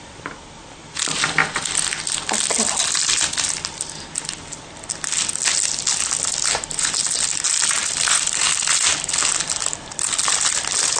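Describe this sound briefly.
Thin plastic toy bag from a Kinder Surprise capsule crinkling and tearing as it is handled and opened.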